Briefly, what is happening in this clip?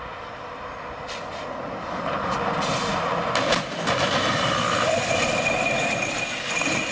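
A loaded 58,000-pound dump truck runs into a steel-net truck arrestor on a runaway ramp.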